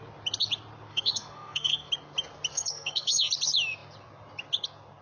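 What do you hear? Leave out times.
Caged finches chirping and twittering in quick bursts of short, high, sharp calls.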